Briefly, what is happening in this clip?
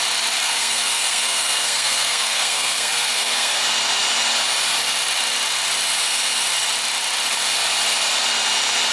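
Work Sharp Ken Onion Edition belt sharpener running, its abrasive belt grinding the steel edge of a Condor Selknam bushcraft knife: a steady grinding hiss with a thin high whine over a motor hum. The belt is removing steel to thin the wide edge bevel until the two sides meet at the apex.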